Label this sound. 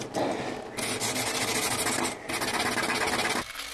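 rubbing metal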